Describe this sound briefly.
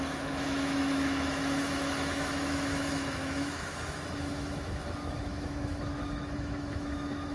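Liebherr PR 746 crawler bulldozer working, its diesel engine running steadily under a single steady whine that drops out briefly a few times.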